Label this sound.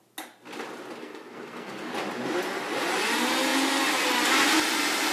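blender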